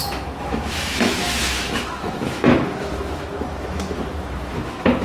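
Yeezy 700 V2 sneakers handled and moved about on a cardboard shoebox: a stretch of rustling about half a second in, and three knocks, the loudest near the middle.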